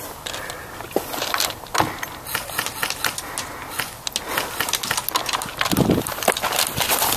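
Scattered sharp clicks and rattles from an airsoft player's gun and gear as he moves, with rustling footsteps on dry ground building toward the end.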